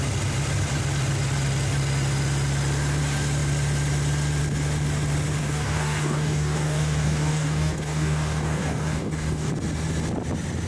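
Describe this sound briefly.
A vehicle's engine drones steadily while driving, over a haze of road and wind noise.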